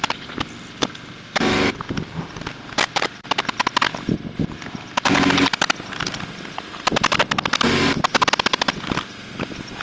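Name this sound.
nailing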